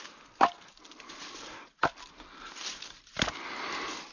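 Short lengths of cut branch being picked up and knocked against each other, with rustling of dry leaves and twigs: three sharp wooden knocks, about half a second in, at two seconds and about three and a half seconds in.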